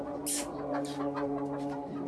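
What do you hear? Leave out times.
Young roosters clucking and calling.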